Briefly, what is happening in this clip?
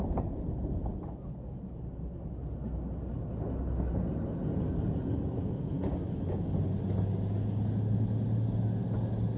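A Class 42 Warship diesel-hydraulic locomotive's Maybach engines running as it hauls the train, heard from a coach window, with coach wheels clicking over rail joints.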